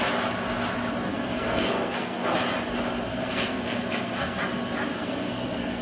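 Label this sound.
blower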